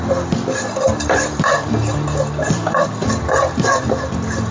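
A spoon stirring and scraping chironji and melon seeds as they roast in ghee in a frying pan, with irregular clinks against the pan.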